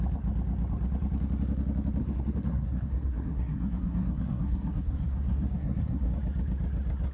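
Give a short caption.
Motorcycle engine running at low speed as the bike cruises slowly, its exhaust giving a steady, rapid low pulsing.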